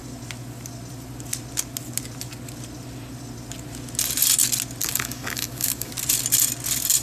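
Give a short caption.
Small hard clicks and clatter of nail tools and containers being handled while acrylic powder is swatched.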